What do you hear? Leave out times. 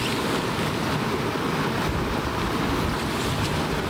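Steady rushing wind with low rumbling gusts buffeting the microphone.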